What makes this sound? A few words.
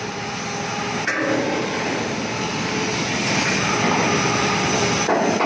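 welding positioner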